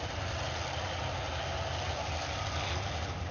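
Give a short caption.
Lifted full-size pickup truck's engine running at a low, steady drone as it crawls through deep mud on oversized mud tires.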